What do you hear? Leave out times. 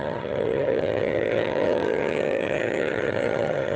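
Motor vehicle engines swelling and fading several times, as of vehicles passing by.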